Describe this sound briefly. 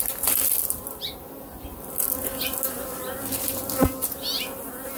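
Honey bees buzzing steadily around an open hive.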